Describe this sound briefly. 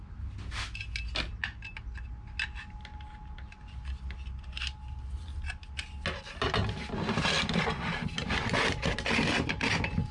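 Metal flat bar sliding inside a metal box-section channel, metal rubbing and scraping on metal with scattered clicks.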